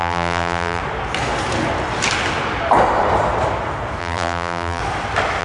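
Ice hockey play: skates scraping the ice under a steady rink hum, with sharp clacks of sticks and puck. The loudest clack comes about two and a half seconds in and rings briefly. A few lighter knocks are scattered through the rest.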